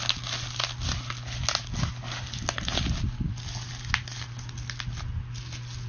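Plastic bubble wrap crinkling and rustling as hands pull it apart to unwrap a small box, with many irregular sharp crackles.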